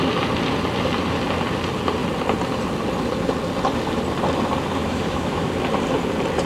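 Nylon dome tent being pitched: steady crackling rustle of fabric with scattered soft clicks from the poles and fittings, over a constant hiss.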